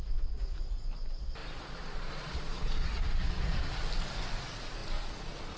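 Wind rumbling on the microphone, then from about a second and a half in a steady hiss of rain falling.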